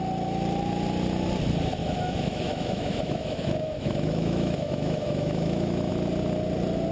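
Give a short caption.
Go-kart engine heard close up from the kart itself, revving up repeatedly as it accelerates down the straights and dropping back as the driver lifts for the corners, about five climbs in all.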